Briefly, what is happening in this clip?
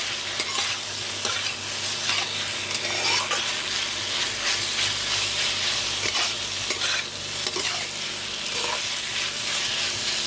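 Brinjal and potato pieces sizzling in oil in a nonstick kadai.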